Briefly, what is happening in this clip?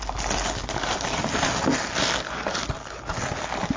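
Foil wrapper of a trading-card pack crinkling and tearing as it is opened, with clicks and taps of the cardboard box being handled.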